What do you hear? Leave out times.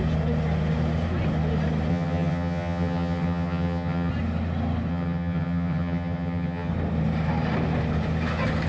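Diesel engine of a Volvo tracked demolition excavator running steadily with a low hum.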